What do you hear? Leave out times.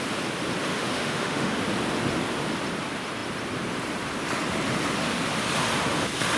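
Sea surf breaking and washing over jagged rocks.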